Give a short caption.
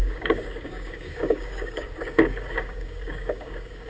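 Outboard motor of a small inflatable powerboat running steadily at low speed, a constant low hum with a steady mid-pitched tone.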